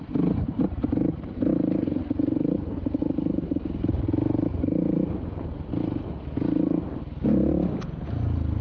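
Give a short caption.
Dirt bike engine revving up and down over and over as the throttle is worked on a tight trail, with rattles and knocks from the bike over the rough ground.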